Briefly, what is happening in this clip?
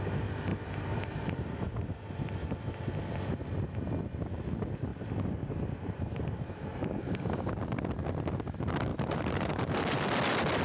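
Motorcycle engine running steadily at cruising speed, with strong wind noise on the microphone from riding.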